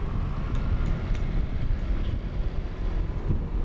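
Wind rushing over the microphone of a moving motorcycle, a steady low rumble, with the bike's engine running underneath.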